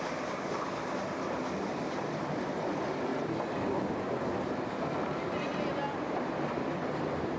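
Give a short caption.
Train wheels clattering over rail joints, heard from an open observation car, under a steady low hum.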